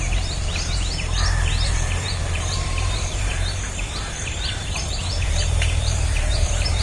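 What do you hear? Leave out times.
Birds chirping and calling repeatedly over a steady low rumble.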